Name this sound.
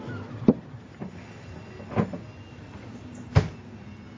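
handling clunks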